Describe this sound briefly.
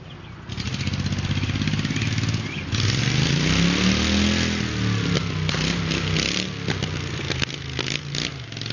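Straight-piped Briggs & Stratton V-twin engine on an off-road riding mower, loud and raw, driving toward the listener.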